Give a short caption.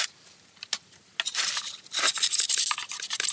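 Stiff-bristled brush scrubbing caked dirt and grime off the plastic housing of a Stihl MS170C chainsaw, in runs of quick strokes broken by short pauses.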